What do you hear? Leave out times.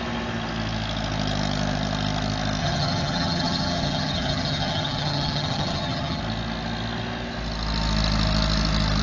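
Massey Ferguson 185 tractor's four-cylinder diesel engine running steadily under load as it works through a flooded paddy field.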